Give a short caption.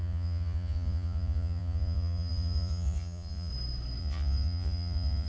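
A UAZ off-roader's engine running under load as it crawls up a muddy slope.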